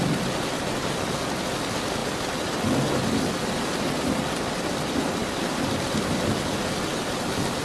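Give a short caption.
Steady rain with several low rolls of thunder.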